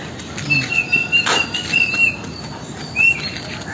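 Small birds chirping in short, high, quick runs about a second in and again near the end, with one sharp click in the middle.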